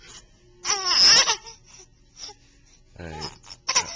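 A baby laughing and squealing in a short burst about a second in, with another shorter laugh a little after three seconds.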